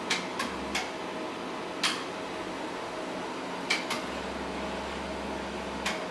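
Motorised adjustable keyboard-stand legs being driven one at a time by their switches: sharp switch clicks, and a low motor hum that runs briefly about half a second in and again for about two seconds near the end.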